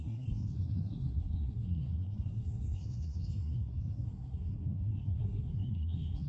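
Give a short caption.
Many small birds chirping and twittering in quick, overlapping calls over a steady low rumble, a morning ambience.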